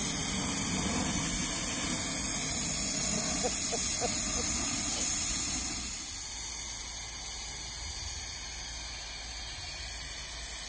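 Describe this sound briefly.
A miniature ride-on live-steam locomotive hissing steam steadily.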